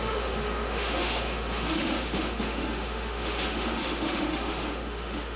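Steady mechanical hum of a glassblowing studio's furnace equipment, with irregular clattering and a few knocks over it and a sharp knock near the end.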